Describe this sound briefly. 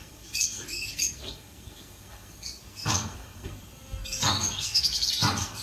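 Cockatiel chirping and warbling in short clusters of high notes.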